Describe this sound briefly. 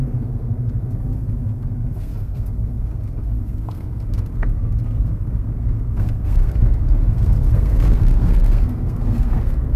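Lancia Musa 1.4 16-valve petrol engine and road noise inside the cabin while driving, through gear changes of its DFN robotized gearbox. The owner describes the shifts as smooth and quick, without hesitation.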